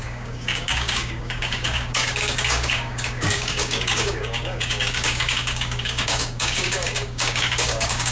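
Typing on a computer keyboard: irregular runs of quick key clicks with short pauses between them, over a steady low electrical hum.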